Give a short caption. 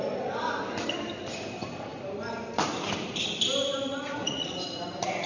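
Badminton rally: sharp racket strikes on the shuttlecock, shoes squeaking on the court floor, and players' voices.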